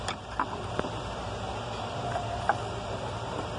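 A few faint, small clicks from a thin flat screwdriver prying up the red locking tab on an airbag wiring connector, over a steady low background hum.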